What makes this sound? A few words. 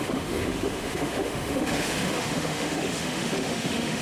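steam train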